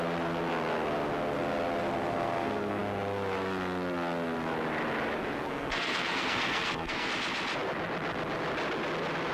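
Propeller aircraft engines droning in formation, their pitch sliding slowly downward as they pass. About five and a half seconds in, two bursts of gunfire break in over the continuing rumble.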